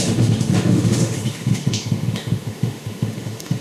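Thin streams of tap water falling from small nozzles into the vessels below in a falling-water electrostatic generator, with an irregular trickling and dripping.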